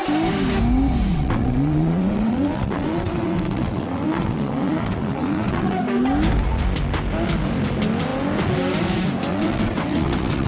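BMW E36 drift car engine revving up and down again and again as the driver works the throttle through a smoky drift, with the rear tyres squealing and spinning. In the second half there is a quick run of sharp cracks.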